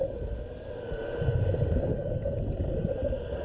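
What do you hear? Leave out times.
Hull cleaning heard underwater.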